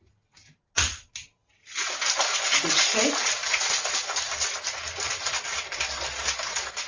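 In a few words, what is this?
shaker bottle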